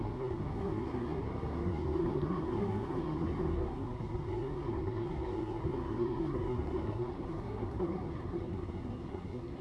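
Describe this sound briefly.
Mercedes-Benz O405N2 city bus's diesel engine and drivetrain running on the move.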